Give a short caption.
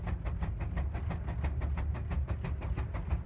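Sawyer-Massey steam traction engine pulling a gang plow.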